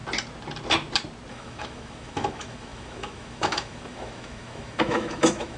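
Light, scattered clicks and taps, about seven over the few seconds, as RAM memory sticks are handled and set down one by one on a wooden tabletop, over a low steady hum.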